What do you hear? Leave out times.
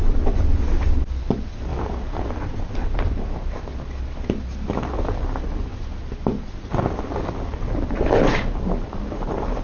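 Hands squeezing and crumbling clumps of fine grey powder: a string of soft, irregular crunches and crackles.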